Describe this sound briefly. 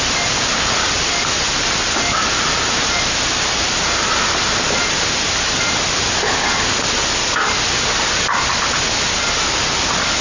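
Steady hiss throughout.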